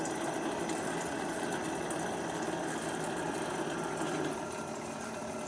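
Countertop blender running on low speed, mixing egg yolks, lemon juice and seasoning into a hollandaise base: a steady motor hum that eases slightly in level about three quarters of the way through.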